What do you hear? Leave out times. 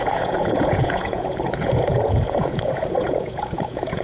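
Muffled water sloshing and gurgling, picked up by a camera held underwater, with scattered sharp clicks.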